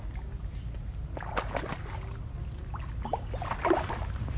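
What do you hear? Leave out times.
A hooked fish splashing and thrashing at the water's surface while being played on a rod, in irregular bursts of splashes.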